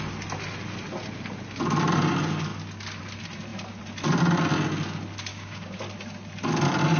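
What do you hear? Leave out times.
Soap-noodle mixer running: a steady motor hum.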